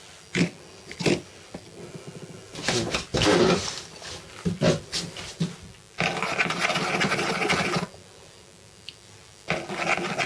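A few light knocks and clicks of parts being handled on a hard plastic case lid. Then a pencil scratches rapidly across the plastic in two runs of about two and three seconds, marking the position of a round part.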